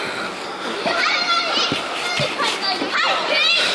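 Children's voices calling and shouting, fainter than nearby speech, with one knock about halfway through.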